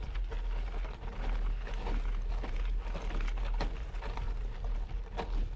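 Wind buffeting the microphone in a steady low rumble while a bicycle rides a gravel track, its tyres crunching and the bike rattling in irregular clicks and knocks.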